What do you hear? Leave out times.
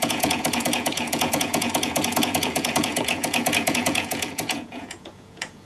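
Circa-1947 Essex miniature hand-cranked chain-stitch sewing machine stitching fast.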